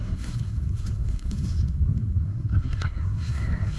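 Tomato leaves and stems rustling as a hand pushes through the plant's foliage, with a few light crackles, over a steady low rumble on the microphone.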